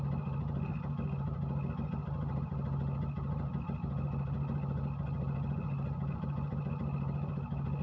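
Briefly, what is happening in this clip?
Bored-and-stroked Honda CRF150L single-cylinder four-stroke engine running loud and held at one steady high speed.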